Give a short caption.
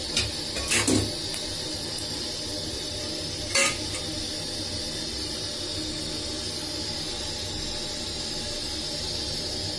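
Steady hiss from cooking oil heating in a frying pan on the stove, with a few light knocks of a pan or utensil.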